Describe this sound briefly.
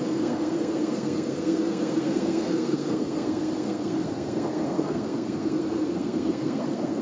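Steady drone of jet aircraft noise, with a faint high whine held throughout.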